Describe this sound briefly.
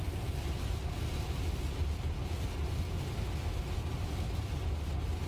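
Steady road and tyre noise heard inside the cabin of a Tesla electric car cruising at highway speed: a low rumble with a hiss above it, and no engine sound.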